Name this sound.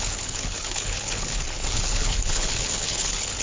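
crackling noise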